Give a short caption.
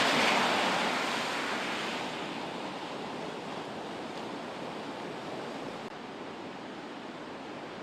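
Floodwater rushing in a swollen, fast-flowing creek.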